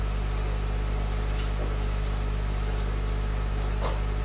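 Steady low hum with a faint even hiss, with no speech: room tone, with a faint tick near the end.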